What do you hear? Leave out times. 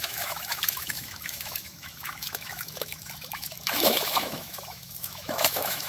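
Dogs wading through shallow creek water, the water sloshing and trickling around their legs. Several louder splashes come through.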